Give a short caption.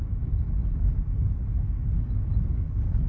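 Steady low road rumble inside a moving car's cabin: tyre and engine noise with the windows closed.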